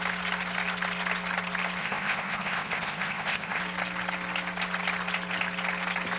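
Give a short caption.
Audience applauding steadily: a dense, even patter of many hands clapping, over a low steady electrical hum.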